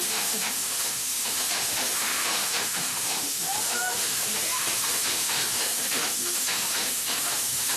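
Chicken pieces for chicken rice sizzling loudly in a frying pan over a high gas flame, the pan flaring up and being tossed, with repeated scrapes and knocks of the pan and wooden spatula.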